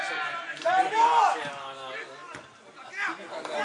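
Voices around a football match: shouted calls and chatter from players and spectators, the loudest a single shout about a second in.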